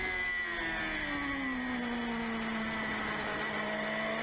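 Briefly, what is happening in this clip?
Motorcycle engine heard from a camera mounted on the bike, its revs rising and falling as the rider accelerates out of and rolls off into a string of corners, with a steady high whine above the engine note.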